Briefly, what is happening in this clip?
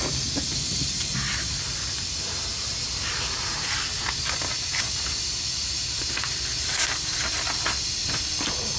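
Steady background hiss and low hum, with scattered faint clicks and taps now and then.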